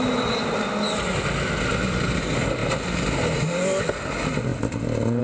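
Rally car at full throttle on a gravel stage, its engine note mixed with a noisy rush of gravel and tyres. Near the end the engine note climbs, breaks at a gear change and climbs again.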